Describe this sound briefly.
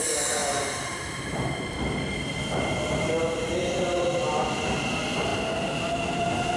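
Keikyu 1000 series electric train pulling out of a station.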